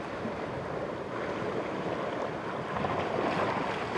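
Sea surf washing against rocks, with wind on the microphone: a steady rush of noise that swells slightly near the end.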